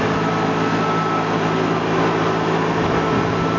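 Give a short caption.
Makita Numazu (Rabbit) FL-H7500 engine-powered leaf blower running steadily, its engine note carrying a high steady whine over the rush of air from the nozzle.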